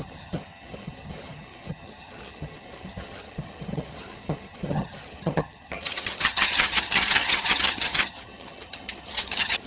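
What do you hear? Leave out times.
Spatula folding sponge-cake batter in a stainless steel mixing bowl: soft scrapes and taps against the bowl, with a few louder knocks.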